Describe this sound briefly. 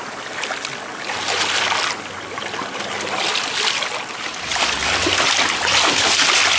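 Water rushing and splashing along a sailboat's hull under way.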